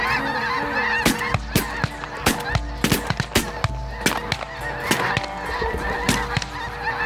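A large flock of snow geese calling overhead, a dense continuous chorus of honking. Many sharp cracks or pops come through the middle of it, louder than the calls.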